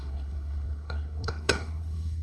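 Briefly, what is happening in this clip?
Lemon half twisted and pressed on a ceramic hand reamer juicer: irregular knocks and clinks of rind and fruit against the ceramic, over a low steady hum.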